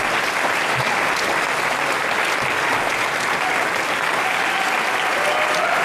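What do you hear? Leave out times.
Concert audience applauding steadily, with a few voices calling out over the clapping.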